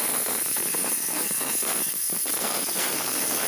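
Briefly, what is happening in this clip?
Hasston ART.3110-001 marble cutter, a 1200 W handheld tile saw, cutting through a ceramic floor tile: a steady, high-pitched hiss of the blade grinding through the tile.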